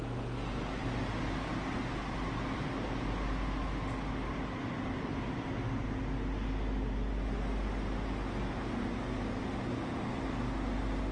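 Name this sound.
metro train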